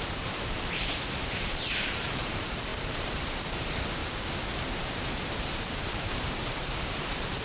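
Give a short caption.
Rainforest insects chirping in a steady, evenly spaced pulse over constant hiss.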